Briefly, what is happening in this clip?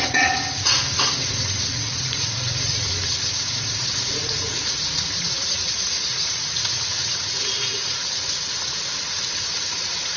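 Sliced onions sizzling in hot oil in a metal pot.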